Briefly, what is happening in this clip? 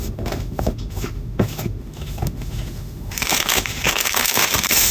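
Diamond-painting kit being handled.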